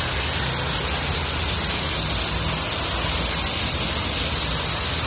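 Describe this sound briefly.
Water from a park fountain's jet falling into a pond: a steady rushing hiss with a low rumble underneath.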